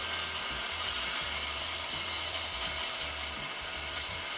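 Corded circular saw cutting through a plywood panel, the blade running steadily under load in the wood.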